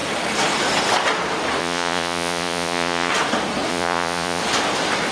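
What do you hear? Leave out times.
Sawmill lumber-handling line running: a steady machine din with an irregular clatter and knocking of boards travelling over roller conveyors.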